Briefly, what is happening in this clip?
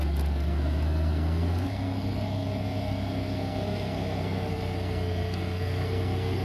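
Heavy earthmoving machinery's diesel engine running loudly, its pitch stepping up and down as the revs change.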